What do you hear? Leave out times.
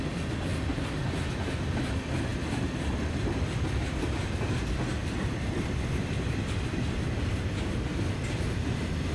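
Freight cars of a long mixed freight train rolling past at steady speed: a continuous rumble of steel wheels on rail, with wheels clicking over rail joints.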